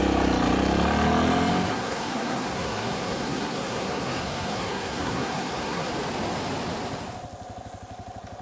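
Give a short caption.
Yamaha Serow 250's single-cylinder four-stroke engine on the move.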